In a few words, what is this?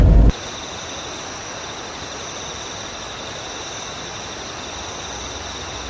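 crickets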